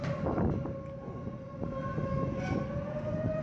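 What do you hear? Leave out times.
New York City subway train of R160 cars pulling along the platform, its electric traction motors giving a steady whine at several pitches over the rumble of wheels on rail.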